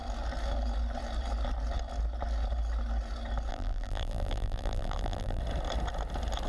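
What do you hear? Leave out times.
Wind buffeting a bike-mounted action camera's microphone as a mountain bike rolls fast down a rough dirt-and-gravel trail, with a steady low rumble and many small clatters and rattles from the bike and tyres over the ground.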